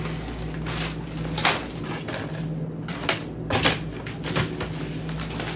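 Crumpled packing paper, plastic bags and cardboard rustling and crinkling as gloved hands rummage through a cardboard box, with a handful of sharp crinkles, the loudest a little under four seconds in.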